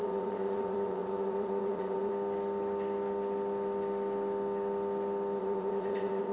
Via Cavallotti, Pavia, Italy - The Silent City II - Electric Generator noise
Electric generator noise recorded in the streed from a gate at the floor level. rain in background.